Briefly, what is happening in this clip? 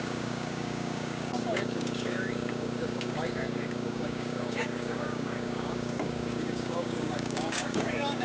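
Hydraulic rescue tool (jaws of life) at work on a car: the power unit drones steadily throughout, with a few sharp metallic snaps and clanks as a roof pillar is cut and the roof is bent back.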